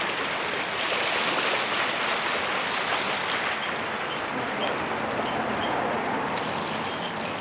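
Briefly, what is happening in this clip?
Water rushing and splashing in waves, with no clear engine note.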